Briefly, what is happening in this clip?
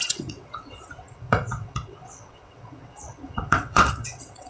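A person chewing food close to the microphone.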